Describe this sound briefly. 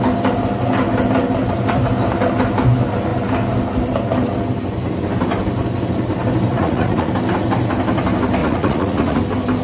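Belt-driven electric meat grinder running steadily with a low hum, its auger crunching and crackling as it grinds brittle pieces of coloured chalk into crumbs.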